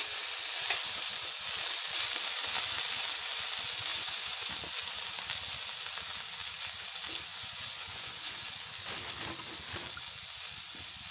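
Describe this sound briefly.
Beef steak sizzling in oil on a hot steel cooking disc.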